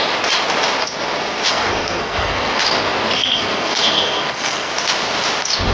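Cooking oil heating in a wok for sautéing, with a steady sizzling hiss and many small scattered crackles and pops.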